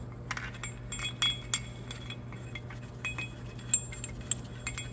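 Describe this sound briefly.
Metal clinks and sharp clicks of a screw-type brake caliper piston compressor tool being fitted and adjusted against a front brake caliper.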